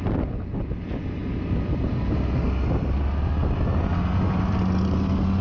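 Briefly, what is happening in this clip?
Motorbike engine running on the move, with wind buffeting the microphone.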